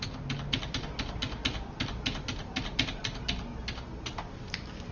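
Computer keys being typed: a faint run of quick, irregular key clicks that thins out about five seconds in.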